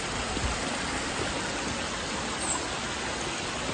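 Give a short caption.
Steady rush of shallow water running over rock, with a few faint short high peeps now and then.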